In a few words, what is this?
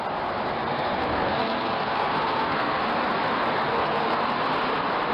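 traffic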